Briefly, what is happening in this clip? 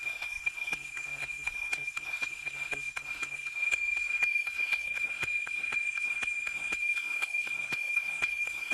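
NOAA-19 weather satellite's APT image signal received on an RTL-SDR radio: a steady high-pitched tone over hiss with a continuous rhythmic tick-tock, each tick marking one scan line of the picture. The signal is clear and strong.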